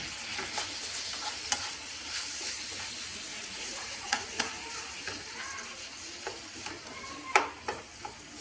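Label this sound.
frying meat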